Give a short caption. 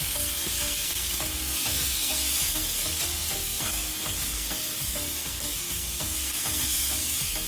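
Chicken sizzling steadily on the grate of a charcoal kettle grill, with a few sharp clicks.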